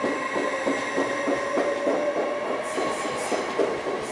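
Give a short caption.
LNER Azuma electric multiple-unit train rolling slowly past along the platform.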